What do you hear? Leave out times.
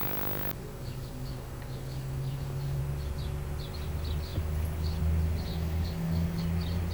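Small birds chirping in a quick, irregular series of short high chirps, over a steady low rumble of outdoor ambience.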